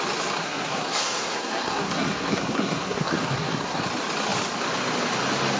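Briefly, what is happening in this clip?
Steady street noise of road traffic.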